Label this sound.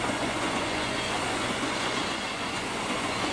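train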